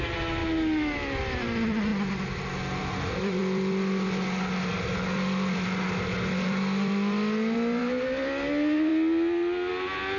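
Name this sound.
motorcycle engine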